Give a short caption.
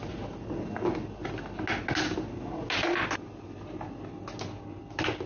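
Plastic clicks and knocks from the motor head of a Mallory pedestal fan as its rear plastic cover is worked loose and pulled off and a screwdriver touches the parts. The knocks are short and scattered, several in all.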